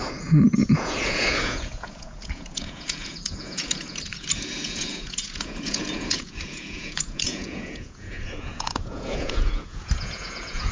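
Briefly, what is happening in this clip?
A rock climber breathing hard while jamming up a crack, with climbing gear clinking in sharp clicks.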